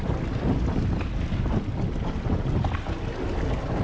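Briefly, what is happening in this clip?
Wind buffeting the microphone aboard a small fishing boat at sea: a heavy, uneven rumble.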